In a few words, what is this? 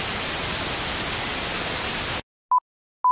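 sound effect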